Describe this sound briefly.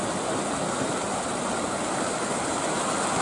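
Steady running noise from a standing Tobu 8000 series electric train.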